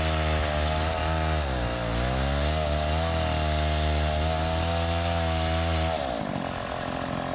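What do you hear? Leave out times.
Stihl 070 two-stroke chainsaw running hard, ripping lengthwise through a coconut palm log to cut planks.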